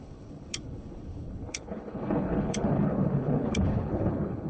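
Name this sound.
clock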